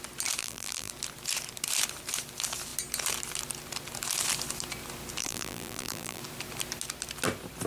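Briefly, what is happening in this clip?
Plastic Rubik's Cube being turned by hand through a run of quick face and slice turns, the final-layer edge-cycling algorithm.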